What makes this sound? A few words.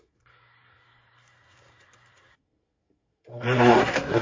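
blender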